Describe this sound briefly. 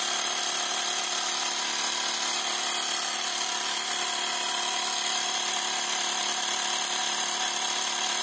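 Xiaomi portable electric air compressor running steadily as it pumps up a bicycle tyre, a continuous motor-and-pump hum with the pressure rising toward its preset cut-off.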